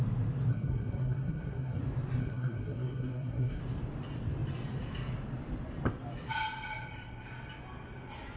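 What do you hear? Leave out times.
A light rail tram running along a city street.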